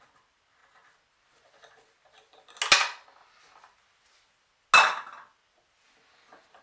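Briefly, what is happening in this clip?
Rusty steel parts of an old Kity 642 sharpener clanking and knocking as they are handled and taken apart. About a dozen sharp clanks come at uneven intervals, with quiet scraping and handling noise between them.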